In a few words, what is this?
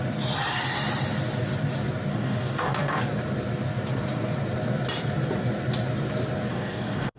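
tempering sizzle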